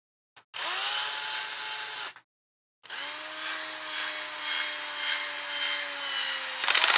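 Bosch cordless screwdriver driving a small M3 screw into a plastic RC car part: two short runs of the motor whine, the first rising as it spins up, the second a little longer and dropping slightly in pitch as it loads. Near the end comes a quick rattle of clicks, the clutch slipping as the screw seats.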